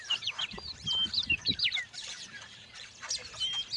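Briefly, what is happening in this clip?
Many small birds chirping and calling at once, a dense, continuous chatter of short high notes and quick whistled sweeps.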